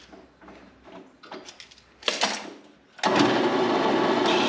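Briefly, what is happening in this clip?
Loose scrap steel clanking as it is picked through.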